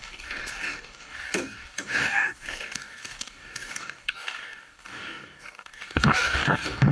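Scattered sharp pops and knocks during a paintball game, with a louder clatter of gear and movement close to the microphone from about six seconds in.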